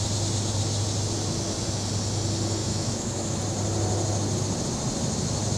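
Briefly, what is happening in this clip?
Cicadas buzzing in a steady, continuous high chorus over the low, steady hum of distant highway traffic, with light wind.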